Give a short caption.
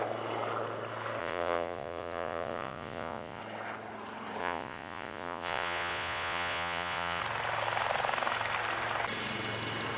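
Military helicopter flying overhead and coming in to land: a loud, steady rotor and turbine noise, with several abrupt changes in its sound.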